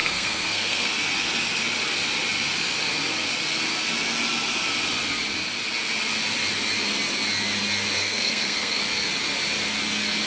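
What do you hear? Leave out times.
Long-reach drywall sander (girafe) running steadily with a high motor whine over a rushing noise, its 180-grit disc smoothing the finish coat of joint compound on plasterboard tape joints.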